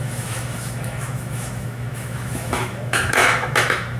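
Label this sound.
plastic items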